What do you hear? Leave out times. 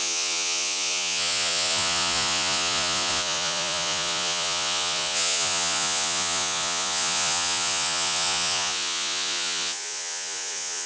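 Handheld angle grinder running with an abrasive disc pressed against a steel hammer head, a steady hiss of grinding with a faint motor whine.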